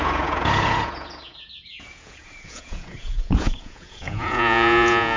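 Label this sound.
cow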